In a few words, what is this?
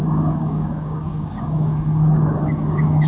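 aircraft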